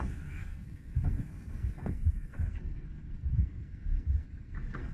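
Wind buffeting the microphone in irregular low gusts, over the wash of sea water around a small boat.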